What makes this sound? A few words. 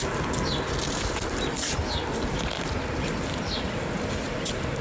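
squeegee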